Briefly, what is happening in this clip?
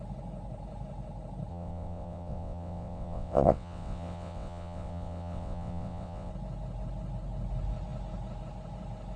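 7.3-litre diesel V8 truck engine idling steadily.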